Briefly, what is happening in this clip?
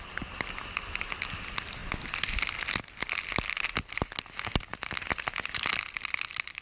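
Waterfall spray and falling water pelting the camera at close range: a loud, dense crackling patter of drops over the rush of the falls, swelling and easing in surges.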